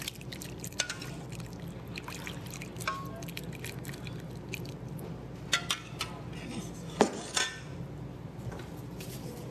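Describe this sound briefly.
Warm coconut milk and sugar mixture pouring in a thin stream from a pot into a glass bowl of rice-flour batter.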